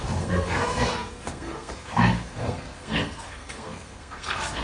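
Pigs grunting in a string of short calls while a boar mounts a sow during mating, the loudest grunt about two seconds in.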